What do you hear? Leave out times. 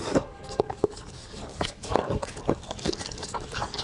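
Close-miked eating of beef marrow bones: steady wet chewing of the meat and marrow, a dense run of short clicks and smacks.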